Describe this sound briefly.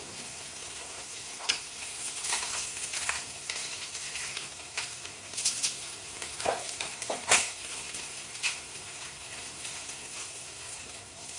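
Cabbage and wiener sausages frying in a pan: a steady sizzle with scattered crackling pops.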